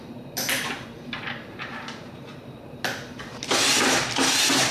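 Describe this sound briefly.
Power drill run in repeated short bursts, backing screws out of the plastic cover of a gummed tape dispenser.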